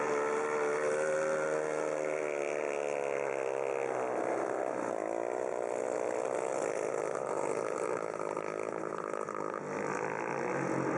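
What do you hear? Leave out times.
Speedway motorcycles' 500 cc single-cylinder methanol engines racing around a dirt oval.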